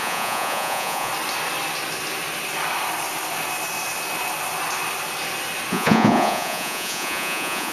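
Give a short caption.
Steady hiss of water running from a shower or tap into a bathtub.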